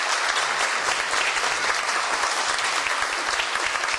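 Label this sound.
applause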